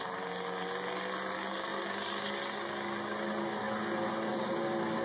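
Diesel pickup truck's engine under full throttle on a drag strip run, its note rising slowly and steadily as it pulls away down the track.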